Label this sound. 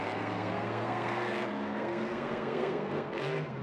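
monster truck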